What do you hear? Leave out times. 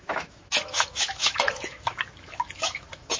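Water splashing and dripping as raw pork is moved about and washed in a steel bowl of water.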